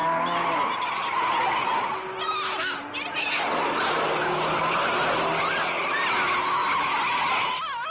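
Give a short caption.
Film-soundtrack car sounds: an engine running with wavering tyre squeals.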